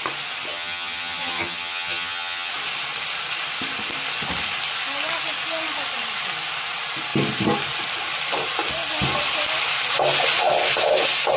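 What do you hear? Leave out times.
Chicken pieces with onions and spices sizzling as they fry in an aluminium kadai, a steel spoon stirring and scraping against the pan.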